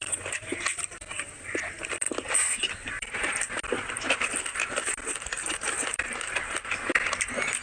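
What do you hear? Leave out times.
Close-up eating sounds: fingers squishing and mixing rice with curry and pulling meat apart on a plate, a faint stream of small wet smacks and crackles.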